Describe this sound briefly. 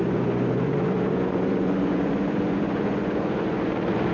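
Aircraft piston engine running steadily on a test bed, a steady droning note.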